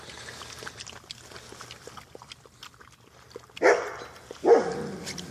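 A dog barks twice in quick succession about three and a half seconds in, over faint small clicks and clinks from puppies eating out of a steel bowl.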